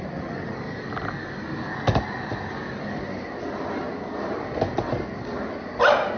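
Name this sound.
dog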